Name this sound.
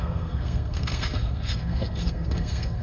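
paper rustling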